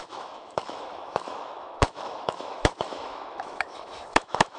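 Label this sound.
pistol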